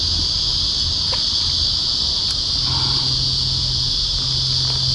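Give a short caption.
Steady, shrill insect chorus: one unbroken high-pitched drone that never pauses.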